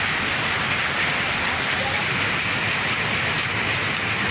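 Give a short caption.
Textile weaving machinery running: a loud, dense, steady clatter with no pause.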